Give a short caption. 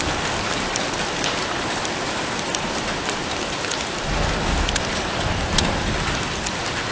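Steady rain with scattered sharp drops.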